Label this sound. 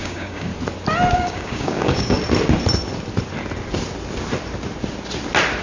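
cat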